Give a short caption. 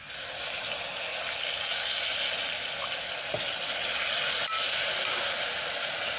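Hot caramelized sugar-and-vinegar syrup sizzling steadily in a stainless steel saucepan as lemon and lime juice is poured into it.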